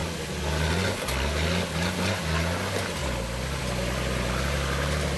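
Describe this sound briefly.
Off-road 4x4 engines labouring up a rocky track, revs rising and falling repeatedly.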